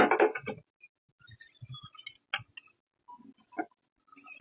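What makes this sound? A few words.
knocking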